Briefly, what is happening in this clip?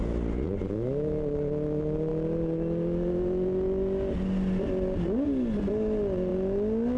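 Kawasaki Ninja ZX-4RR's 399 cc inline-four, fitted with an aftermarket Austen Racing muffler, running at high revs under way.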